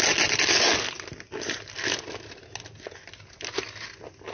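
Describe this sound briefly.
Mother cat chewing and tearing at her newborn kitten's remains, moist crunching in separate bouts.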